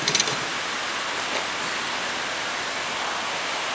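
Rain falling steadily on a tin roof, an even hiss.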